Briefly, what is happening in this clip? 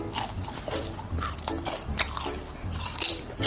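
Lay's salt and vinegar potato chips being bitten and chewed close to the microphone: a run of crisp crunches at irregular intervals.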